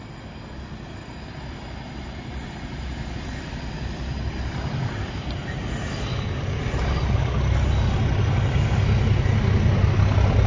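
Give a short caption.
Diesel locomotive hauling a train of coaches approaching along the line.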